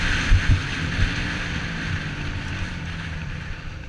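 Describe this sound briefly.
Off-road motorcycle engine running under way on a dirt trail, its revs rising and falling with the throttle, with wind rush over the bike-mounted microphone.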